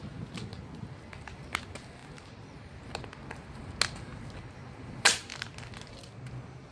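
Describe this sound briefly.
Small plastic toy car cracking and breaking apart under a sneaker sole on asphalt: a series of sharp cracks and snaps.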